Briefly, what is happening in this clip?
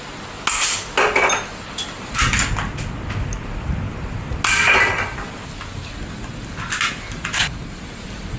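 Spring-powered toy pistol firing plastic pellets at empty metal drink cans. There are about nine sharp snaps and hits, several of them ringing tinnily as a can is struck.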